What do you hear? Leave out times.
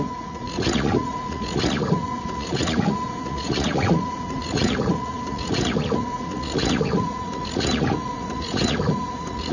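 Braille bead-insertion head on a CNC sign engraving machine, working along the rows and setting beads into a sign plate.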